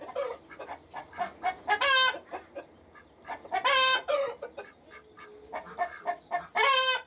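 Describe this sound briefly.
Chickens clucking.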